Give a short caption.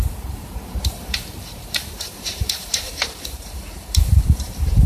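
Smouldering wood embers crackling.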